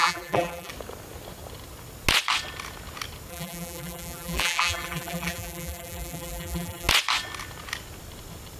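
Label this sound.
rifle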